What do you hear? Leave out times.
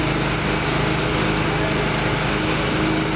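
Viking electric garden shredder running steadily, chopping cannabis plants fed into its hopper, with a small petrol generator running alongside.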